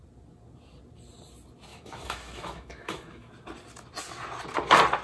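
Pages of a large picture book being turned: paper rustling and flapping, starting about two seconds in, with the loudest flap near the end.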